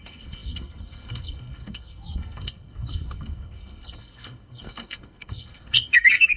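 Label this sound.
bulbul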